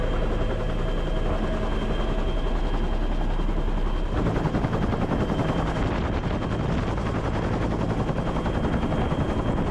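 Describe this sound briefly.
Helicopter's rotor and turbine engine running steadily, heard from inside the cabin in flight.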